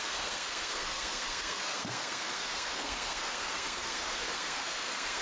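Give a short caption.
Waterfall of many thin streams falling over a moss-covered rock face into a deep pool: a steady, even rush of falling water.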